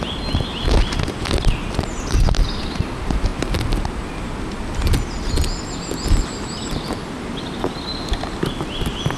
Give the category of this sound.
Soundscapes > Nature